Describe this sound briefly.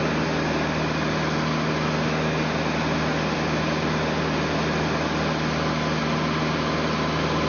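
Cessna 150's four-cylinder Continental O-200 engine and propeller running steadily in flight, heard from inside the cabin, with a steady hiss of rushing air over it.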